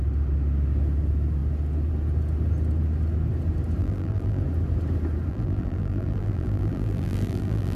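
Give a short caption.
Car engine and road noise heard inside the cabin while driving: a steady low hum that shifts up and down in pitch a few times as speed and gears change.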